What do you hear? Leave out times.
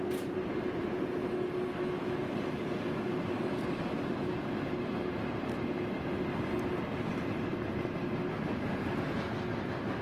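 Freight train behind a twin-section electric locomotive passing below, heard from high above.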